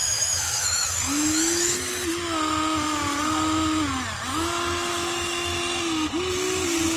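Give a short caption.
Electric motors of a Huina RC excavator whining as it digs and swings loads of soil.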